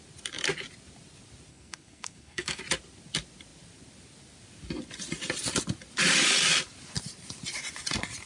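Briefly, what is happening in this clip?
A CD jewel case and its paper booklet being handled. A few sharp plastic clicks come first.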